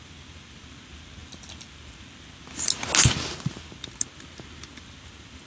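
Two quick clicks of a computer mouse button about two and a half seconds in, a double click selecting an item on screen, against near silence.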